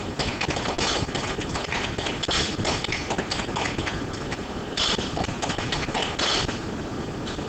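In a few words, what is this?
tapping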